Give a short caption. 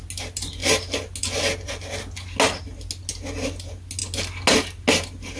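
Scattered soft clicks and taps from working a laptop's pointer buttons.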